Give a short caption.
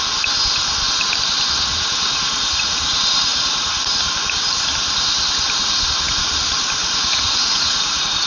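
Small waterfall pouring and water splashing, a steady rushing noise with occasional small clicks of drops. A steady high buzz of cicadas runs over it.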